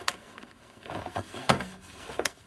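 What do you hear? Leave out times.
A cloth rubbing and scrubbing over the plastic housing of a coffee maker, with irregular sharp knocks and clicks as the plastic parts are handled and bump against the sink.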